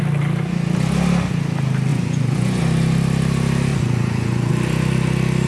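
A 150cc go-kart engine running steadily as the kart creeps forward towing an unpowered rear section; only the front engine is driving.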